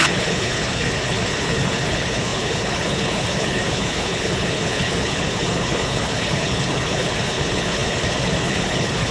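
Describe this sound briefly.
Fire engine's diesel engine idling with a steady hum.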